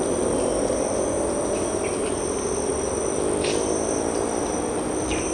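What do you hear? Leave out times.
Forest insects.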